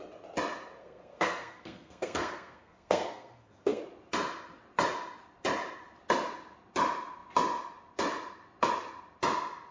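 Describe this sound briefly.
Pickleball paddle hitting a plastic pickleball in a steady volley rally.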